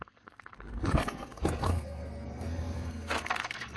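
Objects being crushed under a car tyre: a run of quick crackles, then loud crunching about a second in and again past three seconds, over the car's steady low rumble.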